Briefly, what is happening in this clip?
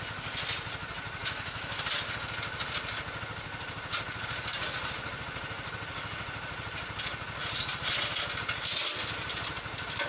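Compact front-loader tractor's engine idling steadily.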